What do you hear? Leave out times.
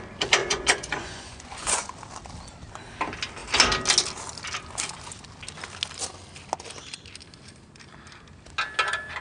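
Metal clanks and clicks of a boat trailer's coupling being latched onto a car's tow ball and its safety chain being fastened.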